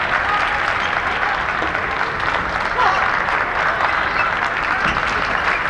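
Steady crowd noise in a large sports hall: continuous applause and clapping mixed with many spectators' voices.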